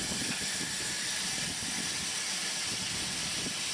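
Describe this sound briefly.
Steady hiss of steam escaping around the cylinders and driving wheels of a standing LMS Ivatt Class 4MT 2-6-0 steam locomotive, No. 43106.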